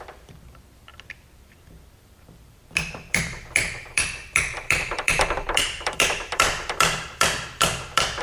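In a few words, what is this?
impact wrench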